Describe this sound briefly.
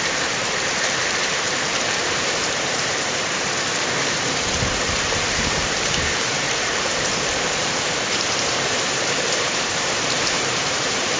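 Steady rain from a squall-line storm, an even hiss.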